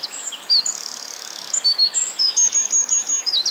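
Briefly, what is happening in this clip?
Several small birds singing.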